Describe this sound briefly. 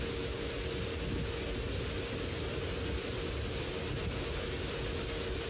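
High-pressure water jets of a Mark VII touch-free car wash spraying over a car, a steady hiss of spray.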